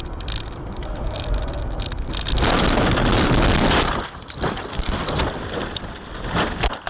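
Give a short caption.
Car interior road and engine noise picked up by a dashcam, with frequent sharp clicks.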